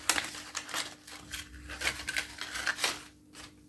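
Paper strips rustling and crinkling in the hands as they are bent and slotted into one another: a few short, sharp rustles with a quieter lull near the end.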